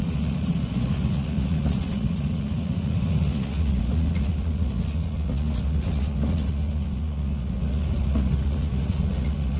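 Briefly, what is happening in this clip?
Scania N94UB single-deck bus engine running while the bus drives, heard from inside the passenger saloon.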